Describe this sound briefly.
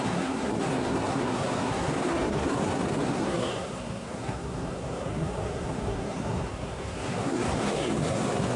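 Surf washing onto a sandy beach.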